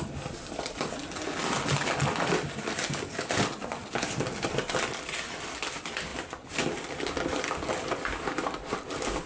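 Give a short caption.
Crumpled newspaper packing rustling and crinkling as hands pull it and a wrapped bag out of a cardboard shipping box, with scattered sharp crackles throughout.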